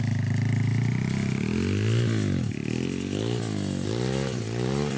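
Small single-cylinder pit-bike engine on a homemade drift trike, revving hard as it pulls away. The pitch climbs steadily for about two seconds, then drops and climbs again three or four times as the throttle comes off and on. Its rear wheels run on plastic pipe sleeves, so the engine spins up to the rev limiter in each gear.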